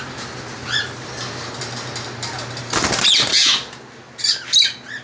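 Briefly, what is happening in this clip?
Caged parrots flapping their wings in a few short flurries.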